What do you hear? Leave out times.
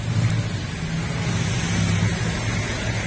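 Steady background rumble with a hiss over it, without distinct tool clicks or knocks.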